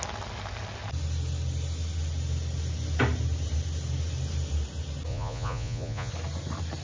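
Vegetable curry with water added for gravy, boiling in a pan with a steady hiss. After about a second it gives way to a steady low hum with one sharp click and a few faint small ticks.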